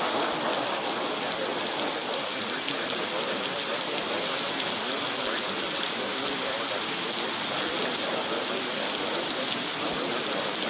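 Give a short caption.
Steady rain falling, a continuous recorded rain ambience with an even hiss and no pauses.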